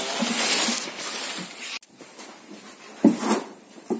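Rustling and handling noise as a phone camera is moved and set down, cutting off abruptly about halfway through, followed by a few scattered soft thumps.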